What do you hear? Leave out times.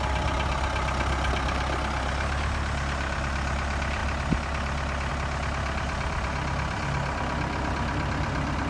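Kubota M9540 tractor's four-cylinder turbo diesel engine running at a steady idle.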